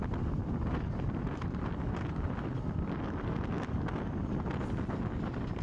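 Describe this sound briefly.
Heavy wind buffeting on a phone microphone held out of a moving train, over the steady low rumble of the train running along the track.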